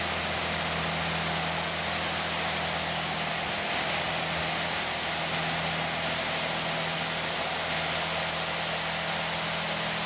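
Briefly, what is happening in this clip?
Touchless automatic car wash machine running: a steady hiss of high-pressure water spray over a machine hum.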